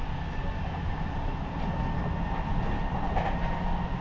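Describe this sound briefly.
Seibu 6000 series electric train with Mitsubishi SiC VVVF traction equipment accelerating: the motor and inverter whine, several tones together, climbs slowly and steadily in pitch over the rumble of the wheels on the rails, with a few single clacks from rail joints.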